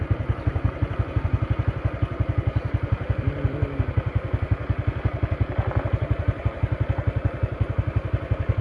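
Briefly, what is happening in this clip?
A small engine idling steadily, with a fast, even, low putter.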